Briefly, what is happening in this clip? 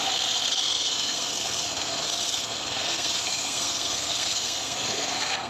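Homemade engine-driven circular saw bench ripping leucaena (lamtoro) logs into boards. The engine runs steadily under the hiss and rasp of the blade cutting through the wood, which swells and eases as each log is pushed through.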